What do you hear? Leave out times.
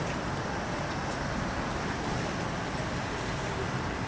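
Street traffic noise.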